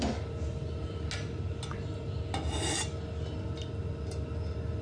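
A metal spoon clinking a few times and scraping briefly against a non-stick kadhai as cooking oil is spooned in, over a faint steady hum.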